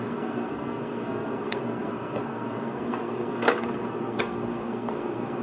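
A few short, light clicks and taps of wires and metal parts being handled inside a metal amplifier chassis, four in all, the sharpest about three and a half seconds in, over a steady background hum.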